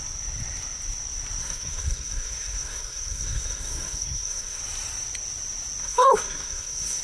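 Steady high-pitched insect trill from the roadside vegetation, over low wind rumble on the phone's microphone. About five and a half seconds in, one short, loud squeak that rises and then falls in pitch.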